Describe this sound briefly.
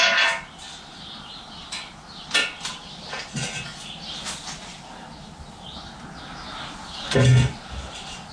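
Scattered light metal clinks and taps as exhaust manifold bolts and a steel header are handled against a V8 engine's cylinder head.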